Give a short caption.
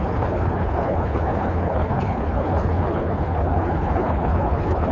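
Passing train: a loud, steady rumble with a hiss of wheel and track noise.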